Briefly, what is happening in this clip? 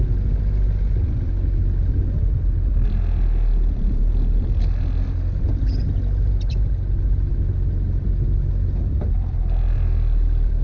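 Four-by-four's engine running steadily in a low, even drone while the vehicle crawls through deep snow.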